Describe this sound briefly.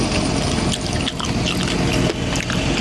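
Close-miked chewing of crispy fried pork belly, with many short crunching clicks scattered throughout, over a steady low hum.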